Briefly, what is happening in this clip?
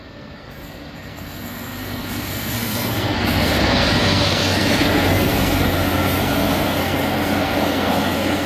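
LMS Black 5 two-cylinder 4-6-0 steam locomotive working hard up a gradient with a passenger train.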